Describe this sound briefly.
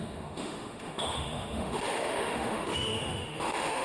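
Squash rally: several sharp hits of the ball off racket and walls, with short high squeaks of shoes on the wooden court floor.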